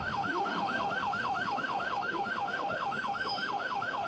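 SAMU ambulance siren sounding a fast yelp, its pitch sweeping up and down about six times a second.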